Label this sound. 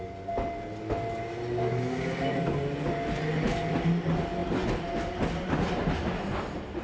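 level crossing bell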